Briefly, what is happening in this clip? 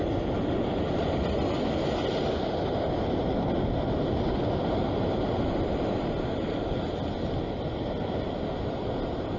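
Ocean surf breaking and washing over a rock ledge, with wind rumbling on the microphone: a steady wash of noise with no distinct events.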